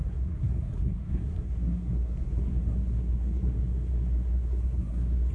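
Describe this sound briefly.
Car interior road noise while driving: a steady low rumble of engine and tyres on the road.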